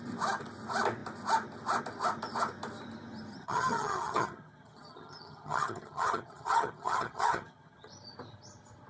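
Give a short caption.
Power drill driving screws into the timber pergola beam in a run of short trigger bursts, the motor pitch rising and falling with each burst.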